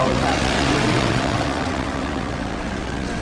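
A motor vehicle passing by: a smooth rush that swells and fades over about two seconds, over a low engine hum.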